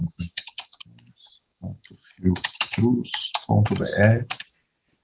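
Typing on a computer keyboard, a quick run of key clicks, followed in the second half by an indistinct voice that is louder than the typing.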